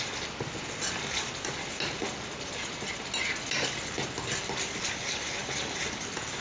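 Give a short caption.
Curry gravy sizzling in a tiny steel frying pan while a small spoon stirs it, with scattered sharp clinks of the spoon against the pan.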